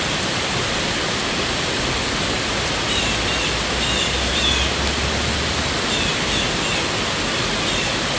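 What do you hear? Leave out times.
Steady heavy rain falling on leafy trees and a wet paved road, an even hiss throughout.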